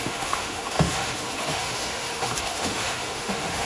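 Chicken pieces sizzling and bubbling in a pan with a splash of water added, the water cooking off as the chicken is fried. A light knock sounds about a second in.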